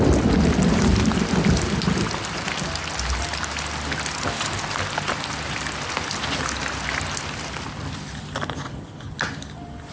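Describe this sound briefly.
Paper and sticker sheets being handled.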